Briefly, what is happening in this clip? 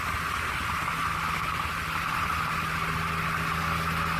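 Road and wind noise of a car at highway speed, heard from inside the car.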